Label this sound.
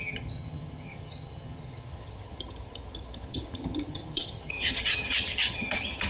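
zester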